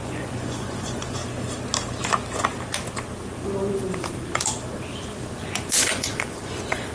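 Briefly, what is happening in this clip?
Light metal clicks and clinks of parts being handled in an aluminum pistol receiver built on a Gevarm .22 open-bolt action as it is taken apart. The clicks are scattered.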